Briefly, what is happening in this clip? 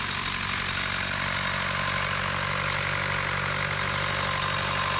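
Nuffield tractor's engine running steadily under way, first heard from on the tractor itself.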